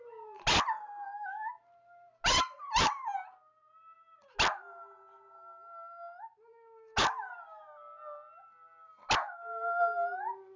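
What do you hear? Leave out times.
Small dog howling along with another dog: long, wavering howls, two voices overlapping and sliding up and down in pitch.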